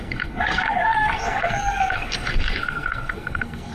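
A rooster crowing once, a single call lasting under two seconds, over light, evenly spaced clicks.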